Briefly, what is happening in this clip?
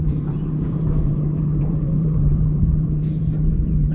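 A steady low hum with rumble beneath it, and a few faint high bird chirps scattered over it.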